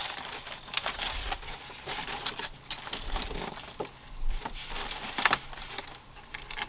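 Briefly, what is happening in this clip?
Irregular rustling and crackling of plant material being handled.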